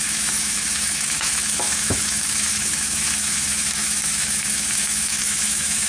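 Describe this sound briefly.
Shell-on shrimp sizzling in oil in a frying pan: a steady high hiss with a few scattered sharp clicks.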